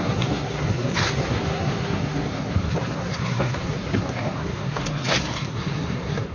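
Small boat moving over a calm sea: water splashing and sloshing against the hull over a steady low hum, with two louder splashes, about a second in and about five seconds in.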